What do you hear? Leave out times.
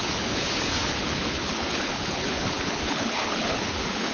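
Tall waterfall pouring into its plunge pool: a steady rush of falling water, with faint voices in the background.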